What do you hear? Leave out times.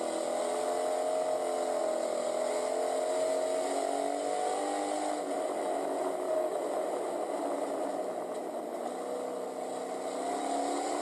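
Pure stock dirt-track race car's engine heard from inside the cockpit at racing speed.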